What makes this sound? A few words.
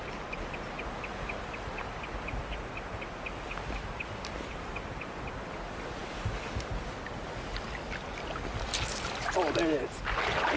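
wading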